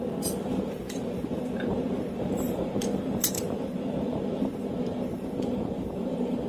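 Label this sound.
hammer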